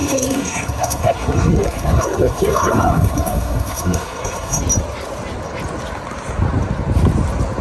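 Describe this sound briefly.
Young terrier puppy whining in short cries that fall in pitch.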